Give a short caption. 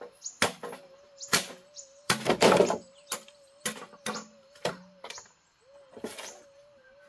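Machete blows striking green bamboo poles: a series of sharp chops at irregular intervals.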